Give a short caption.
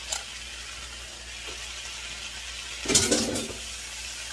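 Chinese greens and enoki mushrooms sizzling steadily in a hot frying pan.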